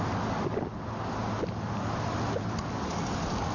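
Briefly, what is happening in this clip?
Steady road traffic noise with a low engine hum running throughout.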